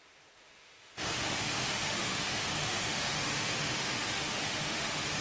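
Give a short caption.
Indoor waterfall, the Rain Vortex, pouring: a steady rushing noise of falling water.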